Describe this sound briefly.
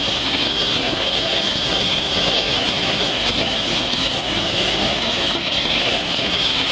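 Dry coffee huller running steadily while hulling dried coffee beans: a continuous, even machine drone with no change in pace.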